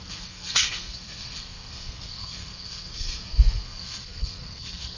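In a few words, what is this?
insect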